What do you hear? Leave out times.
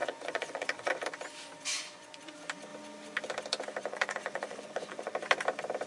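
Rapid crackling and ticking of a hot plastic-welding iron tip worked into a polyethylene water tank, melting polyethylene filler into a repaired crack.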